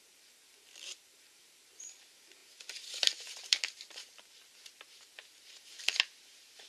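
Small plastic toy packaging and a paper checklist being handled: scattered crinkling and light clicks, starting about half a second in and busiest through the middle.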